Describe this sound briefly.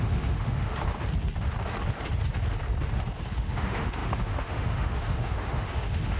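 Wind buffeting the microphone of a camera riding along on a mountain bike, mixed with the rumble and rattle of the bike over the trail.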